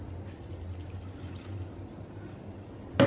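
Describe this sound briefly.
Water poured from a plastic measuring jug into a stainless steel saucepan of grated beetroot, a steady pour.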